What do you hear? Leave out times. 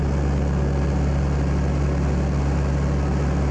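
Diesel engine running steadily at an even low speed, a constant low hum.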